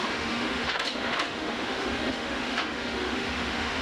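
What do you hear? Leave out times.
Hydraulic excavators' diesel engines running steadily under load while digging soil, with a few sharp knocks and scrapes of the bucket against earth now and then.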